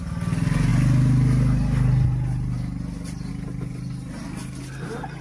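A vehicle engine running with a steady low hum, swelling to its loudest about half a second in and then slowly easing off.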